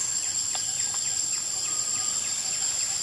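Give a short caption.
Steady high-pitched chorus of forest insects, a continuous buzzing with a fast pulse.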